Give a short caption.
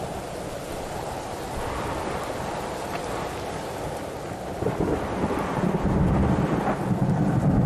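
Thunderstorm.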